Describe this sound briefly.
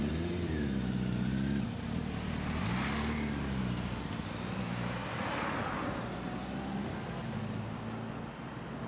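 Two motorcycles, a 2016 Kawasaki Z250 and a 2013 Honda CBR1000RR, idling steadily.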